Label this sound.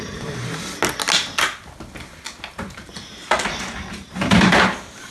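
plastic toy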